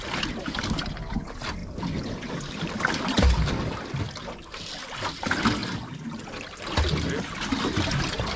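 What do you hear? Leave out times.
Wind buffeting the microphone over water slapping and splashing against the hull of a small boat on choppy sea, with irregular low thuds.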